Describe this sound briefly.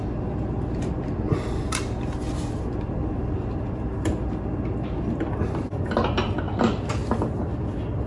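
Scattered light clicks and knocks of metal parts being handled while fitting a stern drive's gimbal housing on the transom.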